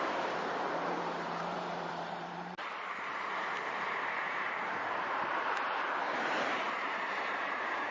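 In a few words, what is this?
vehicle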